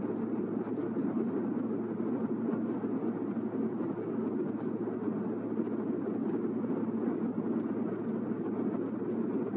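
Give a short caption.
Steady cabin noise of a Bombardier CRJ 1000 jet airliner in cruise flight: an even, deep roar of engines and airflow heard inside the cabin.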